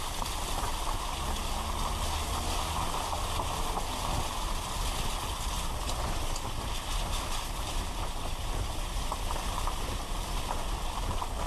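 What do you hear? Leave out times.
Car driving in the rain: a steady hiss of tyres on the wet road and falling rain over a low, constant rumble, with a faint engine note rising and falling now and then.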